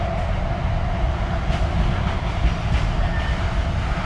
Stadtgarten, Köln - tree crickets, trains
tree crickets, lower pitched because temperature, a long freight train, among others.
(Tascam iXJ2 / iphone, Primo EM172)